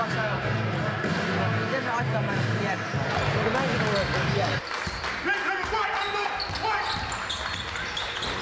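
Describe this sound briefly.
Live sound of a basketball game: the ball bouncing on a wooden court amid indistinct voices of players and spectators.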